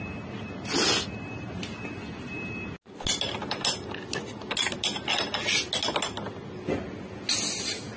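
Two short hisses of an aerosol spray, about half a second in and again near the end, with a quick run of sharp metallic clicks and clinks from tools being handled between them.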